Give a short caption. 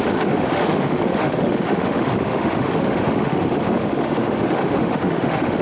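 ER2T electric train under way: a steady rumble of running noise from the wheels and track, with rushing air.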